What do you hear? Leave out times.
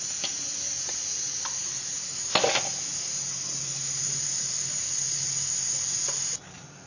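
A loud, steady high-pitched hiss runs under scattered clicks and knocks from a hand-operated vegetable chopper's steel blades cutting through onions.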